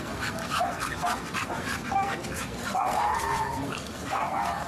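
American Bully dogs panting hard in quick repeated breaths, with a few short, soft vocal sounds from the dogs.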